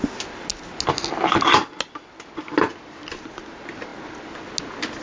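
Metal turntable platter and changer parts of a BSR record changer being handled: scattered light clicks and a brief rustle, then a single sharp knock about two and a half seconds in as the platter is set down over the spindle, followed by a few faint ticks.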